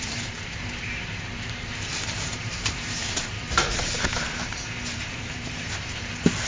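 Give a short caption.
Scattered soft rustles and clicks as a lop-eared rabbit noses and forages through hay, over a steady low hum.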